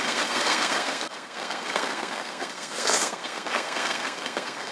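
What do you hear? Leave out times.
Rain pattering steadily on the fabric of a dome shelter tent, heard from inside.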